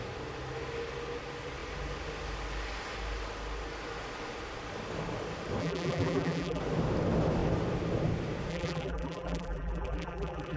while windows are open, Maribor, Slovenia - piš vetra